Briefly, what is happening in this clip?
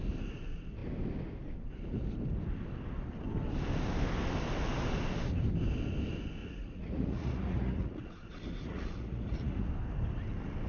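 Wind buffeting the microphone of a camera on a tandem paraglider in flight: a loud, low rush that rises and falls.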